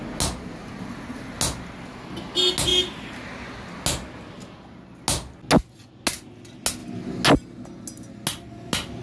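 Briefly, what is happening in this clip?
Hand-hammer blows on a red-hot steel bar held with tongs on an iron anvil block, forging it flat into a sickle blade.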